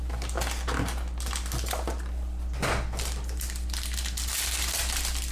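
Foil wrapper of a trading-card pack crinkling and tearing as it is ripped open by hand. Scattered crackles, with louder bursts about three seconds in and again around five seconds in.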